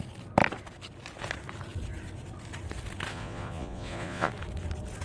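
A dry red dirt block crushed by hand over a bowl of wet red mud: gritty crumbling and crunching, with a few sharp cracks, the loudest about half a second in.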